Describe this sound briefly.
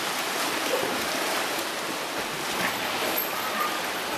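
Several swimmers sprinting front crawl, a steady rush of splashing, churning water echoing in an indoor pool hall.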